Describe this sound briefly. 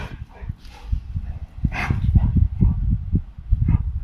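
An American pit bull terrier and a boxer playing, running hard over grass.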